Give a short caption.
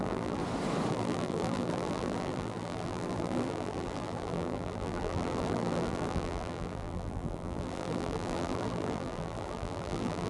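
Sea waves washing in, with wind blowing on the microphone.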